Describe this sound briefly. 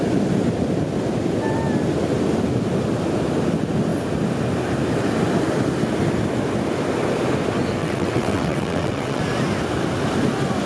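Ocean surf: small waves breaking and washing up a sandy beach in a steady wash of noise.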